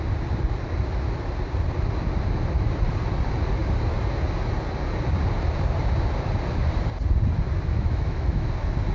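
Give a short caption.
Steady rush of surf breaking on a beach, with strong wind buffeting the microphone and giving a heavy low rumble.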